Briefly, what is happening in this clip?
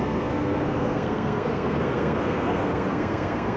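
Steady city street noise: a continuous rumble of traffic and building machinery with a faint steady hum through it.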